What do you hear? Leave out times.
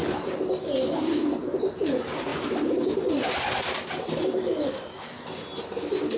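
Several homing pigeons cooing in their loft, a continuous overlapping low warble, with short rustles now and then.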